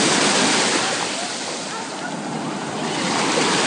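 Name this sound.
ocean waves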